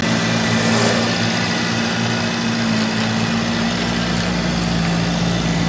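A 2022 Mercedes-Benz GLC 300 running: a steady low hum under an even rush of air.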